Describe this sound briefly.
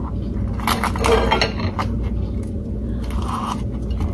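Flaky croissant crust crackling and crunching as it is handled and cut with a knife, with small knife-and-plate scrapes.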